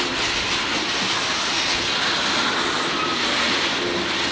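CSX freight train's open-top hopper cars rolling past steadily, their steel wheels running on the rails, with a few brief faint squeals from the wheels on the curve.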